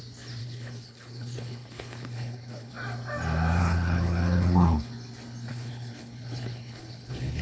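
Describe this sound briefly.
Farmyard sounds.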